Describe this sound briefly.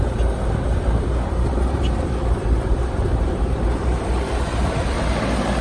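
Outdoor packaged air-conditioning unit (model Q7RD-024K) running with a steady low hum and fan air noise.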